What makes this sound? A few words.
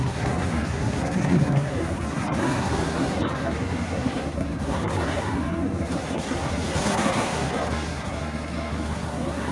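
sea waves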